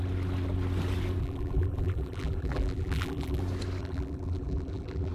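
Boat engine running steadily with a low, even drone, with scattered short splashes and knocks of water and gear on top.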